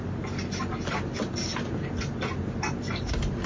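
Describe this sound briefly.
Scattered light taps, knocks and scratches as a wooden folding chair is gripped and shifted during a workout.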